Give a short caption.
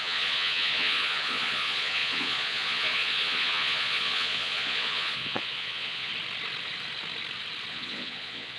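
Cubes of meat sizzling steadily in hot oil in a nonstick wok.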